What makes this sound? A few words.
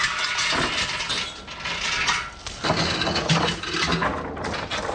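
chain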